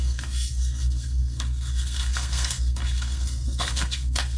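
Paper banknotes rustling and flicking as a stack of US dollar bills is shuffled into order by hand, in irregular crisp strokes over a steady low hum.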